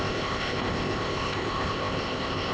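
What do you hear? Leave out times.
Diesel engines of mobile cranes running steadily on a construction site, a continuous rumble.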